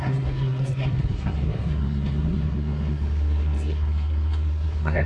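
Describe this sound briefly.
Steady low hum of an idling vehicle engine.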